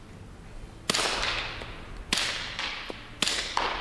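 Three shots from a suppressed 9mm Lone Wolf Glock-pattern pistol, a little over a second apart. Each sharp report trails off in a long echo.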